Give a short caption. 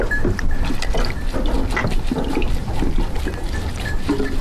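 Water sloshing and dripping as a wet cloth is swished and wrung out in a stainless steel bowl of warm soapy water, in a run of irregular small splashes.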